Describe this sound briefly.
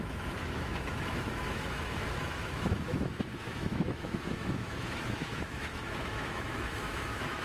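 Engine and road noise from inside a military vehicle driving along, steady and loud, with a few short knocks and rattles.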